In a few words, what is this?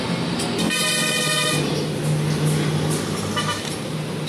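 vehicle horn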